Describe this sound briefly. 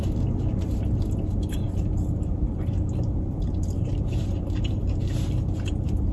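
Close-up chewing and the soft wet tearing of smoked chicken breast pulled apart by hand, many small mouth clicks, over a steady low hum.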